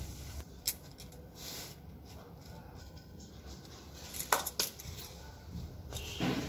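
Cut coconut pieces clattering and clinking against each other as they are spread out by hand on a sheet to dry in the sun. There is a sharp click about half a second in, a pair of clacks past the middle and a louder rattle near the end.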